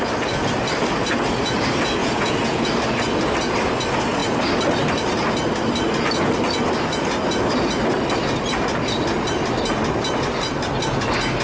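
Puffing Billy Railway's 2 ft 6 in narrow-gauge wooden carriages rolling past close by, their wheels rumbling and clicking over the rail joints. It eases a little near the end as the last wagon goes by.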